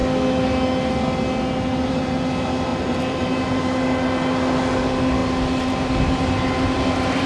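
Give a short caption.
Jet aircraft engine noise: a steady rumble with several whining tones that hold one pitch throughout.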